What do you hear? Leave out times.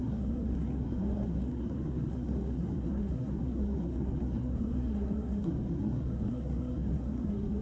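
Volvo EWR150E wheeled excavator's diesel engine running under work, heard from inside the cab as a steady low drone.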